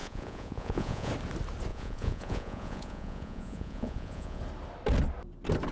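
A car door shut with a heavy thunk about four and a half seconds in, heard from inside the car, followed moments later by a second, shorter knock.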